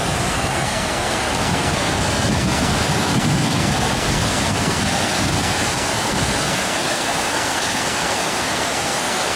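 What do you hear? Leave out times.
Steady rush of a flooded creek running high and fast.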